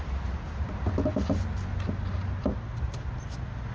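Metal-topped wooden lid of a homemade Layens swarm-trap box handled and set onto the box: a few light wooden knocks about a second in, then one sharp knock a little later, over a low steady rumble.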